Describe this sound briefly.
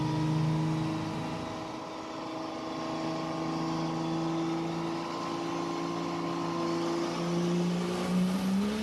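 A nearly 3,000-horsepower 6.7-litre diesel truck engine running hard under load on a chassis dyno. It holds one sustained, loud engine note that sags a little.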